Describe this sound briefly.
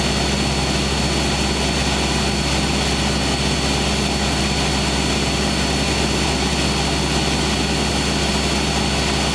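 Cessna 172's piston engine and propeller droning steadily, heard from inside the cabin, at an unchanging power setting, with a faint steady high whine over it.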